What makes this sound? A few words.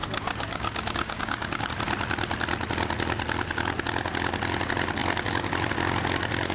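aircraft engine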